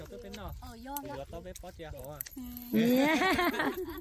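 People talking, with one voice much louder for the last second or so, and light metallic jingling in the background.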